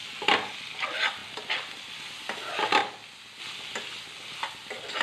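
A spatula stirring and scraping chopped raw mango, tomato, onion and green chillies around a frying pan. It makes irregular scrapes over the steady sizzle of the frying.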